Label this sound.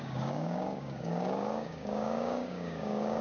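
car engine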